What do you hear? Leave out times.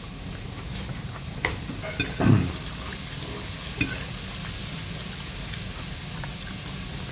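Metal fork clinking and scraping on a plate of rice, a few scattered clicks.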